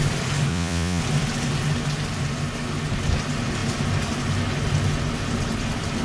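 Steady kitchen cooking noise: an even hiss over a low, constant hum.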